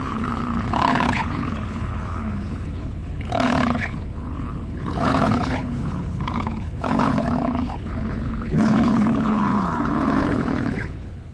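American bison bellowing: a run of long, low pitched calls that swell and ebb about six times over a steady low rumble, fading out near the end.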